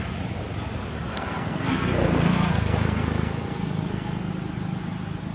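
Steady low hum of a motor vehicle engine, swelling about one and a half seconds in as it passes and then settling back.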